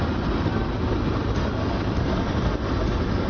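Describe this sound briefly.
Steady street traffic noise on a flooded road: engines running and vehicles moving through standing water.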